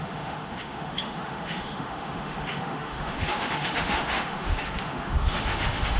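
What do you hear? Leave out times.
Crickets chirping steadily over a faint hiss.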